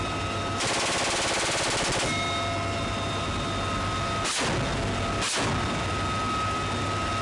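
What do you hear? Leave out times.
GAU-17/A six-barrel 7.62 mm minigun firing from a UH-1Y Huey's cabin door in three bursts.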